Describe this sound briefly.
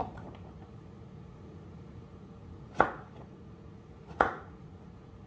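Kitchen knife chopping raw butternut squash on a wooden cutting board.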